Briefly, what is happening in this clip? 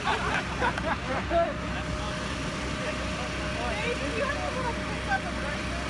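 Steady drone of the air blower motor that keeps an inflatable jousting arena inflated.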